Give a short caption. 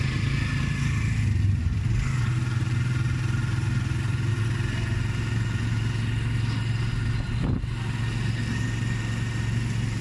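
Motorcycle engine of a tricycle running steadily, heard from inside its sidecar.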